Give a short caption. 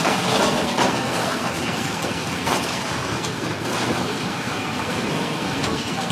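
Autoballaster hopper wagons rolling past on the rails, wheels and bogies rattling and clicking.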